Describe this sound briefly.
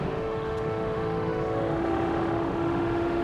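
Car engine heard from inside the cabin while the car is driven hard on a race circuit, over steady road and tyre noise.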